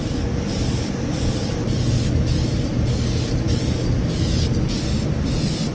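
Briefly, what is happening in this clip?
Aerosol spray can of seat dye spraying in one long, steady hiss.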